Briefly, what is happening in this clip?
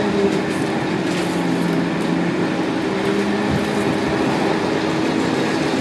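Inside the cabin of a Scania K280UB city bus under way: its 9.3-litre five-cylinder Scania DC9 diesel and ZF Ecomat six-speed automatic gearbox running. A steady hum is held throughout while other engine tones shift in pitch.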